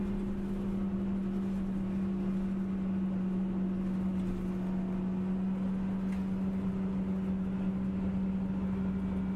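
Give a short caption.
Nissan Diesel KL-UA272KAM compressed-natural-gas city bus engine pulling away.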